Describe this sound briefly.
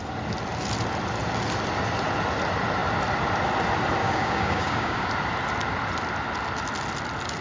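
A passing vehicle.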